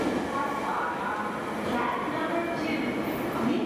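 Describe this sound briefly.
An electric locomotive hauls an unpowered Tobu 500 series Revaty trainset through a station: a steady run of wheels on rail.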